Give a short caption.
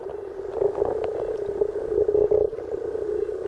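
River water heard with the camera held under the surface: a muffled, dull wash with a steady low hum and scattered knocks.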